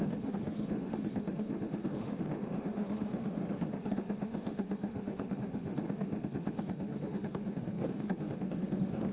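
Luge cart rolling fast down a concrete track: a continuous rumble of the wheels with a constant fine rattle.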